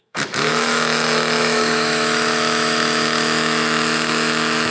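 Greenlee ESG45LX cordless hydraulic hard metal cutter's motor and pump running, driving the ram up to push the moving bottom blade out for removal. It starts about half a second in and runs steadily.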